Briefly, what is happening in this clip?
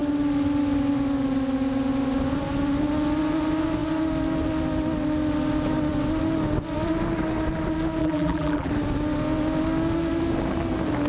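Emax MT1806 brushless motors and propellers of a ZMR250 racing quadcopter on a 3S battery, heard from a camera on the frame: a loud, steady whine whose pitch wavers up and down a little, over wind noise.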